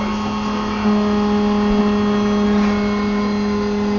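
Desktop CNC mill (Othermill) spindle running while cutting, a steady whine holding one pitch, with a second, higher tone joining about a second in.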